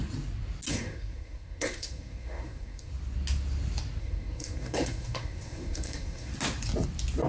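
Sparse light clicks and taps as hands handle heat tape and sublimation paper: a strip is taken from a desk tape dispenser and pressed down along the paper's edges. The loudest clicks come about half a second in and near the end.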